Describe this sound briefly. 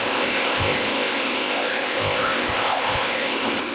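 Self-serve car wash high-pressure spray wand blasting water onto a car body: a loud, steady hiss with a faint pulsing beneath.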